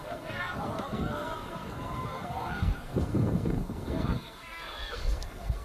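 Women's voices shouting and calling out across a soccer pitch, short high calls one after another, with dull thumps about two and a half seconds in and near the end.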